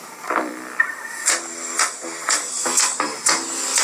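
Smartphone giving a short click about twice a second as its volume is stepped up with the side button.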